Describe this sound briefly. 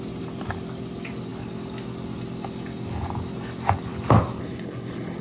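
A steady low electrical hum with a few sharp clicks or snaps over it.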